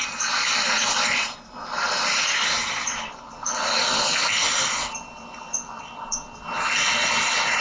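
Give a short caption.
A man breathing through his nose close to the microphone.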